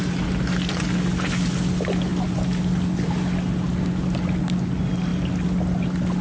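A steady low motor drone holding one pitch, with a few faint ticks scattered through it.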